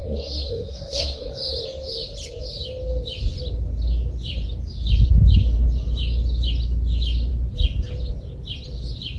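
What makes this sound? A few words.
bird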